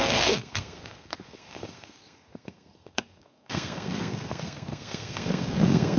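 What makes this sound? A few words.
fabric rustling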